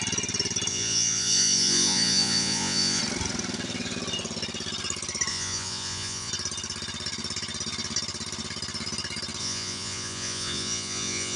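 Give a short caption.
A Craftsman R110 riding mower's engine starting from cold.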